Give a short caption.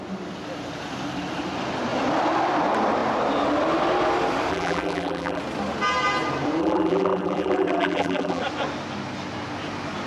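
Supercar engines revving in slow city traffic, the engine pitch rising and falling several times over a steady wash of traffic noise.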